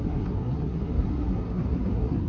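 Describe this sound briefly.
Steady cabin noise of an Airbus A321 airliner in flight: engine and airflow noise heard from inside the passenger cabin, with a few faint ticks.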